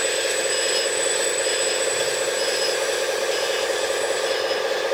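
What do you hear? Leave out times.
Steady whine of the electric drive motors and hydraulic pump of radio-controlled model construction machines, a CAT D25 model dump truck and a model soil screener with conveyor, with scattered clicks and rattles of soil and stones.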